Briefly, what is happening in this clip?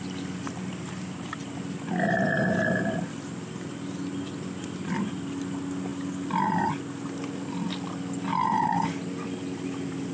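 Pigs calling.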